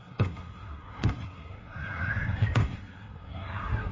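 Aerial firework shells bursting: three sharp bangs, at about half a second, a second and a quarter, and near three seconds in.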